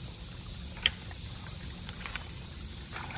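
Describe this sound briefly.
Water sloshing and splashing as storm debris is pulled by hand from a blocked culvert, with several sharp knocks.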